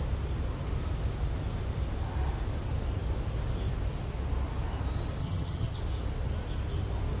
Rainforest - Ferns Grotto (Kauai, Hawaii)
Recorded: February 2022
Location: Ferns Grotto, Kauai, Hawaii
Content: Sounds of Hawaiian rainforest
ambiance, bird, birds, birdsong, ferns-grotto, field-recording, forest, grotto, hawaii, hawaiian, kauai, nature, rainforest, tropical